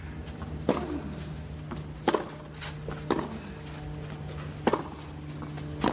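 Tennis baseline rally on a clay court: sharp racket strikes on the ball about every one and a half seconds, with quieter ball bounces in between.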